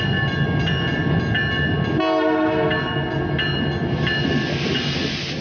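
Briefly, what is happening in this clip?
Diesel locomotive of a freight train sounding its multi-chime horn for a level crossing.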